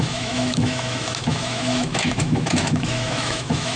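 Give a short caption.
Epson XP-600 inkjet printer printing a photo: clicks and whirs of the print head carriage over a steady running hum.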